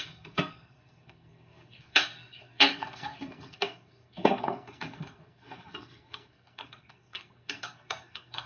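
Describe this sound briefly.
Irregular metal clinks, clicks and knocks of hand tools and saw parts as a hand-held circular saw's blade is unbolted and removed, over a faint steady low hum.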